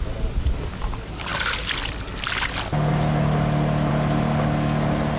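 A knife scraping as it cuts scoring slashes into the thick flesh of a large barramundi. About two and a half seconds in, this gives way abruptly to a boat's engine running with a steady hum.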